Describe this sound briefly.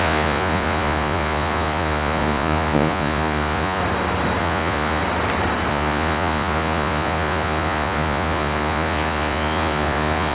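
Steady rumble of road traffic and city noise.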